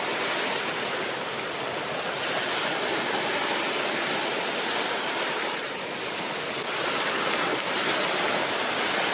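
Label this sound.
surf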